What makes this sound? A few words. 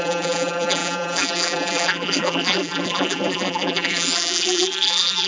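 electric drill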